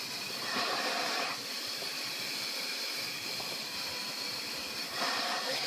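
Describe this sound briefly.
Car wash air dryer blowers running with a loud, steady hiss, heard from inside the car.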